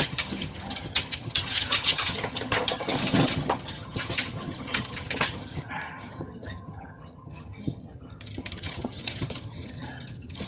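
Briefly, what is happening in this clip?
Labrador puppies scrabbling and pawing at a wire-mesh cage, their claws making dense clicking and rattling on the mesh.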